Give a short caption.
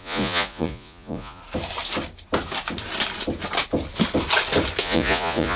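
Scissors cutting into a cardboard book wrapper and plastic bubble wrap crinkling.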